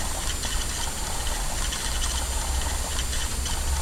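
Small high-speed DC motor driving a homemade turntable platter by friction, its bare shaft pressed against the rim of a tin lid: a faint steady hum with light irregular ticking. The unpadded shaft-on-rim drive is not yet smooth.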